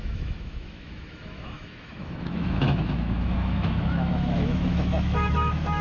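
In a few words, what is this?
road train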